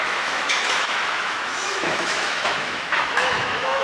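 Ice hockey play on the rink: skates scraping across the ice, with sharp clacks of sticks and puck several times. Near the end a voice calls out with a drawn-out shout.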